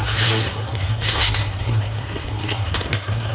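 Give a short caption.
Tap water running into a basin while taro leaves are rubbed and rinsed by hand, with splashing, patter and leaf rustling over a steady low hum.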